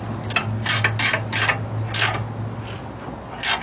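Ratchet wrench clicking in short, irregular strokes, a string of sharp clicks with one more near the end, as the nut on a new tie rod end is worked to line up the cotter-pin hole.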